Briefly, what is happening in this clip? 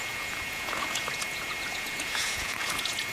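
Kayak paddling on calm water: soft splashes and drips as the paddle blades dip and lift.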